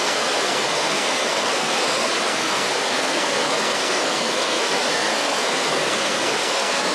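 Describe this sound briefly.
Waterfall cascading over a rock ledge: a steady, unbroken rush of falling water.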